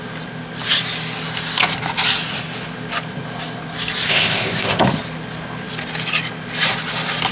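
Comic book pages being turned by hand: a run of short paper rustles and swishes, with one sharper snap of a page about four and a half seconds in, over a faint steady hum.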